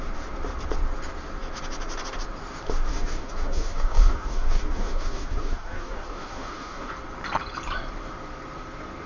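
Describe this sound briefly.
A paintbrush stroking acrylic paint onto a card surface.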